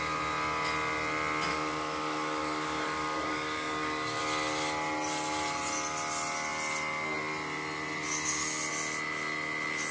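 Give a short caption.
Electric motor of a workshop power tool running steadily.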